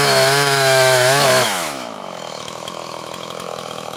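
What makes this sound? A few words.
chainsaw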